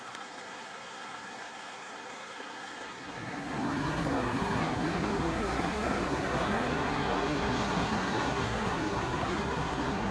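Road traffic noise: a steady rush of cars in slow-moving traffic. It is faint at first and steps up to a louder, even level about three and a half seconds in.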